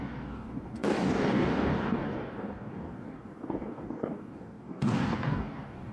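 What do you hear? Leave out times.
Dominator Viper 10-shot shell cake firing shot after shot.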